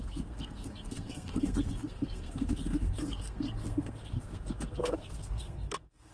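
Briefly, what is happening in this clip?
Cheese being grated on a metal box grater resting on a wooden cutting board.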